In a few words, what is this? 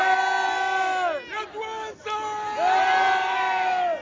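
crowd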